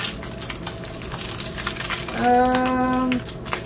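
Plastic packaging crinkling as hands handle a bag of rhinestones wrapped with a paper sheet and a rubber band. A short steady hum sounds for about a second near the middle.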